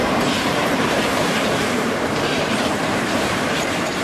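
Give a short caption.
Freight train of covered hopper wagons rolling past at steady speed.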